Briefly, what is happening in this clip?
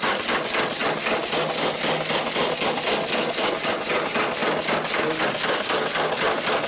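Belt-driven herb cutting machine running, its blade chopping green catalpa seed pods into pieces about 1 cm long. Rapid, steady chopping strokes over the hum of the motor.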